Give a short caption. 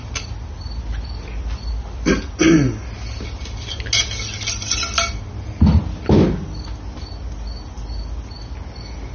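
Shotgun cleaning rod and its attachments clinking and tapping as a bore mop is handled and fitted to the rod. Scattered light clicks throughout.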